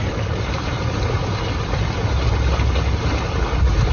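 Wind rumbling on the microphone over a steady outdoor hiss, with a brief thump near the end.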